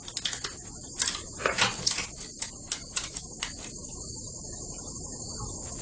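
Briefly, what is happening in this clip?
Aluminium foil shielding tape crinkling and crackling in irregular clicks as fingers press it into a guitar body's control cavity.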